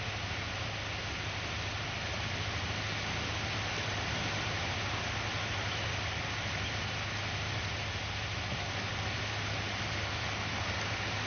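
Steady hiss of sea surf washing onto a sandy beach, with a constant low rumble underneath.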